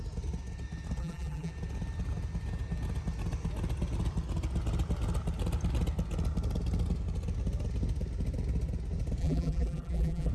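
Hot rod engine with open exhaust headers running loud and close, its rapid firing pulses getting louder from about three and a half seconds in as the T-bucket roadster drives up.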